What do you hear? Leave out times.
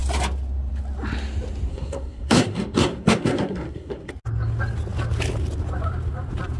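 A bird calling outdoors.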